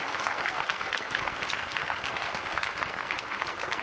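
A crowd applauding, many hands clapping together.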